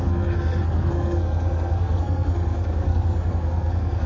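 ATV engine idling steadily close by, a low even running with no revving.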